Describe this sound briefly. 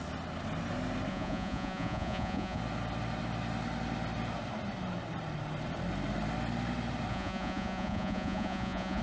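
Detroit Diesel Series 60 diesel engine of a 1993 Freightliner FLD dump truck running.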